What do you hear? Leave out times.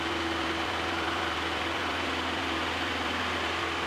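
Cessna 150's four-cylinder Continental O-200 engine and propeller at full power for the takeoff roll, heard inside the cabin.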